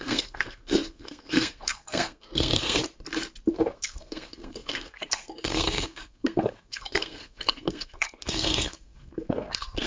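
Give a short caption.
Close-up chewing of Maltesers, the malted-milk chocolate balls, a dense run of crisp crunches throughout with a few louder bites.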